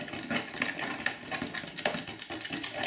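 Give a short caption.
A spoon stirring a glue and shaving-cream slime mixture in a plastic tub: a continuous run of irregular scrapes and clicks.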